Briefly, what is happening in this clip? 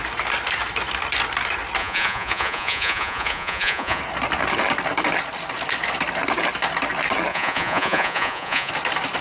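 Plastic marbles rolling and clattering through plastic marble-run tracks, tubes and a spiral tower: a dense, continuous rattle of rapid clicks.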